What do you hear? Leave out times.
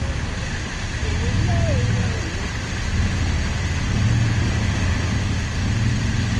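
Jeep Wrangler engine running at low revs as it crawls over a rock ledge, swelling a few times with bursts of throttle.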